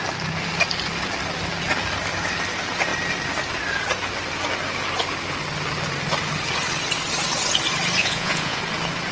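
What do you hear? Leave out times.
Heavy rain falling steadily on a wet paved road and trees, a continuous hiss scattered with small drop ticks, over a steady low hum.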